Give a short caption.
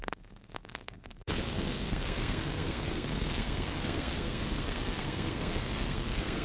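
A run of white-noise tracks.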